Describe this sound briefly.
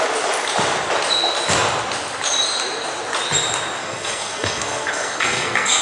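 Table tennis rally: the celluloid ball clicking sharply off bats and table in quick succession, ringing in a large sports hall.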